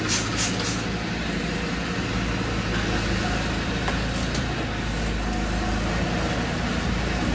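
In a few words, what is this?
spray bottle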